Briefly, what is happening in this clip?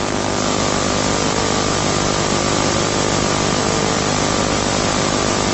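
Steady background hiss with a constant electrical hum of several steady tones, the recording's own noise floor between narrated lines.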